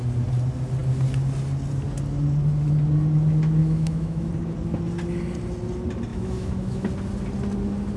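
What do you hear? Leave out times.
Shanghai Maglev train heard from inside the carriage as it accelerates: an electric hum that climbs slowly and steadily in pitch as the train gathers speed, over a constant low rumble.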